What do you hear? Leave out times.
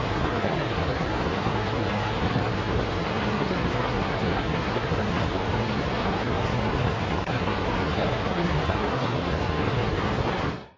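Mountain stream rushing and splashing down small cascades over rocks, a steady, unchanging rush of water.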